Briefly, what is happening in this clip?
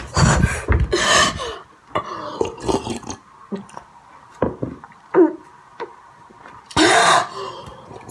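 A boy coughing and clearing his throat, his mouth burning from spicy hot Cheetos.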